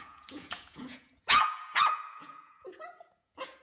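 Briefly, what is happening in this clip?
West Highland White Terrier whining with a falling pitch.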